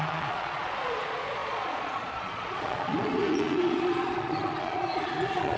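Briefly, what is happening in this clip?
Basketball game in a gymnasium: a ball being dribbled on the court, with indistinct voices of players and spectators echoing in the hall.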